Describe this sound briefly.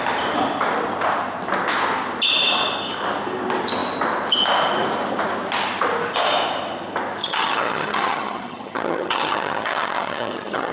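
Table tennis rally: the ball clicks off rubber-faced bats, one faced with Palio AK47 Red, and pings on the table in a quick irregular rhythm of attacking topspins and a smash against chopped returns.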